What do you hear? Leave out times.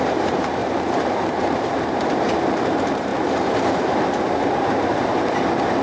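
Eurostar Italia high-speed train running at speed, heard from inside the passenger carriage: a steady rumble and rush, with a few faint clicks.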